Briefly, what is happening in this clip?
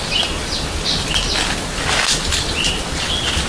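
Rustling and crunching of dry leaves underfoot and against the body as a person pushes through forest undergrowth and dead banana leaves.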